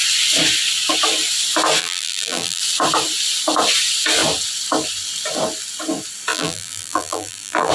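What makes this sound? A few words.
frying food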